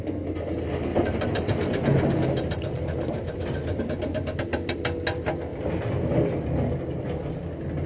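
Caterpillar 320D hydraulic excavator's diesel engine running steadily while it works its boom and bucket, with a fast run of clicks from about one and a half to five and a half seconds in.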